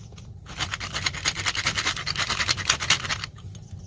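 Hand-cranked brass spice mill being turned, a rapid, even dry grinding scratch that starts about a second in and stops shortly before the end.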